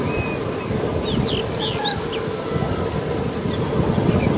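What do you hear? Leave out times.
Small birds chirping in two quick bursts of short swooping notes over a steady low rumble.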